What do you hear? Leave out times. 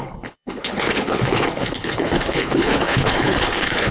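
Packing paper crinkling and rustling as it is pulled out of a new leather travel bag, in several stretches separated by short breaks.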